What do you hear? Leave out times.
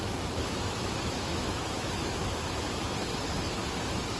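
Yoro Falls, a tall waterfall, pouring down: a loud, steady, unbroken rush of falling water.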